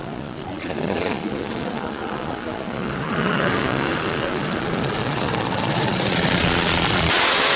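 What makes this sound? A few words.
dragster engine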